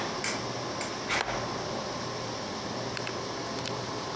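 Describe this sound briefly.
Carrier Comfort Series central air-conditioner condensing unit running, a steady hum with a low drone.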